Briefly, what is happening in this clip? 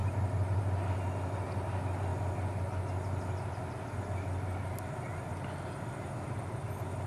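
Passenger train hauled by an Alsthom diesel-electric locomotive running over a trestle viaduct.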